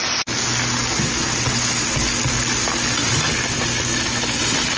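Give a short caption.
Broccoli and an egg frying in a pan.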